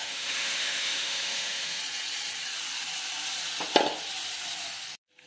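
Rice and moong dal poured into a kadai of vegetables frying in ghee, with a steady sizzle. A single sharp metal clink about four seconds in, then the sound cuts off abruptly near the end.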